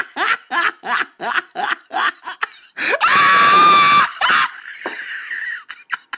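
Hysterical laughter: rapid, evenly spaced bursts of about three a second, then a long high-pitched shrieking laugh about two and a half seconds in, trailing off into fainter breathy wheezing gasps.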